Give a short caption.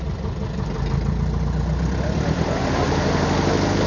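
Piper Super Cub's piston engine and propeller running at low taxiing power as the plane approaches.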